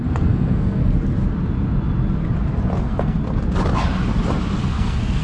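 A cooling tower's make-up water valve on an insulated supply line being opened by hand: a few light clicks and knocks from the valve handle over a steady low rumble.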